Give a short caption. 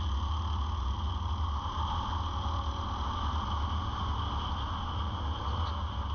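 Go-kart engine running steadily at racing speed, heard from an onboard camera, with a constant low rumble beneath it.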